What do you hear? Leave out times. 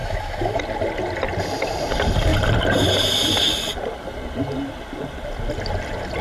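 Scuba diver breathing through a regulator: short hissing inhalations and about four rounds of exhaled bubbles rumbling, heard through the camera's underwater housing over a steady underwater hiss.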